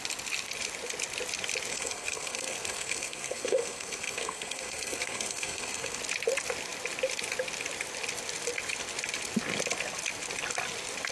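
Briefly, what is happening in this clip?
Underwater sound on a coral reef: a dense, irregular crackle of sharp clicks, the typical snapping-shrimp crackle of a reef, over a steady hiss.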